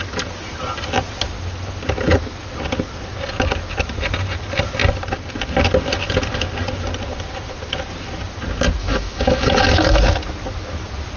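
Hoopoe chicks scratching and shuffling on the wooden floor and walls of a nest box: faint, irregular scratches and taps, with a louder flurry of scrabbling about nine and a half seconds in.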